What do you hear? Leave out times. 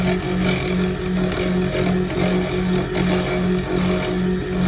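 Turncrafter lathe motor running steadily.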